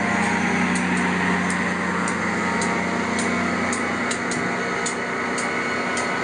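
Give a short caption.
Shore Line East commuter train rolling slowly past.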